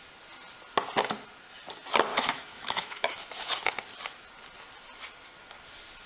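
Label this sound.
plastic packaging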